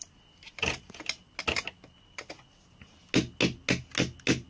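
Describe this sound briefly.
Metal chisel striking and prying into hard-packed clay soil: a few scattered light taps.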